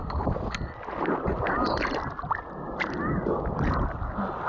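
Sea water splashing and sloshing right at the microphone of a camera held at the surface by a swimmer, with many sharp irregular splashes over a rough wash.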